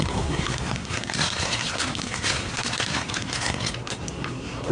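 Crinkling and rustling of a shiny silver wrapper being handled, a steady run of irregular crackles.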